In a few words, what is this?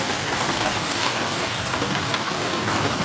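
rain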